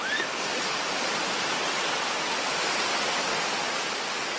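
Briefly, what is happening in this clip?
Atlantic surf washing onto a beach.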